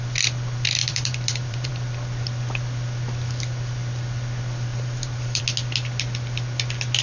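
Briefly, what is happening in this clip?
Ratcheting clicks of a twist-up highlighter stick being turned over and over to release the highlighter, coming in several bursts with pauses between. A steady low hum runs underneath.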